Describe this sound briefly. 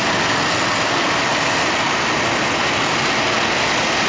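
Small jet turbine on a go-kart running steadily with a thin high whine over a loud rushing noise.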